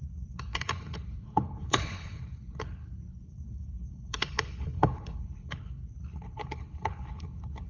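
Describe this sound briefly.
Metal hex key and bolts under a chair seat clicking and knocking as the bolts are fitted and turned by hand: irregular sharp clicks, some in quick clusters.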